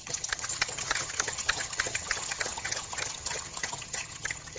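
A crowd applauding, many separate hand claps in a steady patter.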